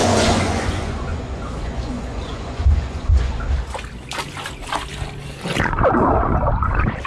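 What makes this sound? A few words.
water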